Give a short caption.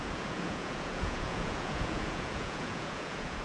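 Steady wash of sea surf on a rocky shore, with wind buffeting the microphone in irregular gusts.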